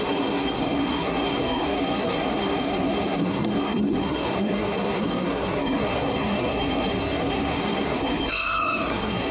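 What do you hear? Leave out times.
Three-wattled bellbird calls played back from a video through room speakers, over a loud steady noisy rush.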